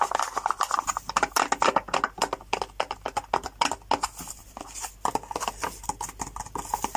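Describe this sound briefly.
Fingernails tapping and scratching on thin plastic dessert cups and their foil lids, with the plastic crinkling as a cup is squeezed and turned in the hands. It comes as a dense run of quick little clicks and scratches.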